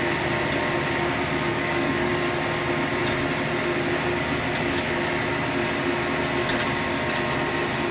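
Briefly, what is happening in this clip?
Case 125 tractor's diesel engine running steadily at about 1,500 rpm under load, pulling a 44-disc harrow, heard from inside the cab. A few faint clicks and rattles come through now and then.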